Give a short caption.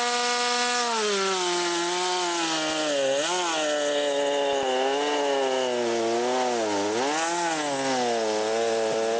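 A Stihl MS170 two-stroke gas chainsaw and a Dewalt 60V battery chainsaw are both running at full throttle, cutting through an ash log side by side. The running note revs up, holds steady.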